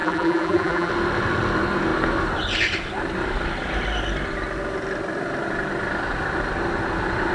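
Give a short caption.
Honda 200 cc single-cylinder four-stroke engine of a Sodi GT5R rental kart running under load at speed, its pitch rising and falling gently through the corners.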